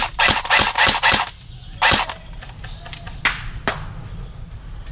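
Cyma CM040b AK-105 airsoft electric gun firing single shots: five sharp cracks in quick succession, then one more about a second later, followed by a few fainter clicks.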